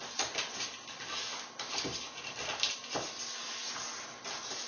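A sheet of paper being folded and creased by hand along a printed line, rustling with several short sharp crackles.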